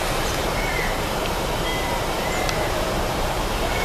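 Steady low background hiss with a few faint, short high chirps.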